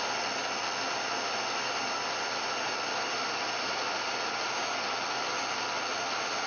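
1949 Revere P-90 8mm projector running on its electric motor: a steady whirring hum with several fixed high whines, unchanging throughout.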